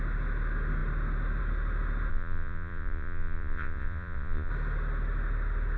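Steady engine hum and cab noise heard from inside a fire engine's cab, with one short click about three and a half seconds in.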